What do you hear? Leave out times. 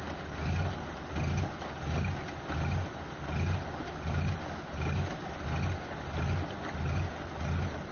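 Rice combine harvester running as it unloads grain through its auger.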